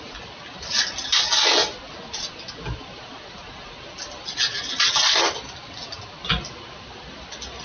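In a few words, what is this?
foil wrapper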